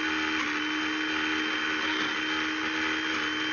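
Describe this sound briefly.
Countertop blender chopping garlic.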